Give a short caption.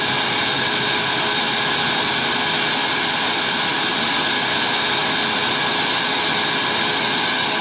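Electric countertop blender running steadily, churning a liquid mix of apple, lemon and water.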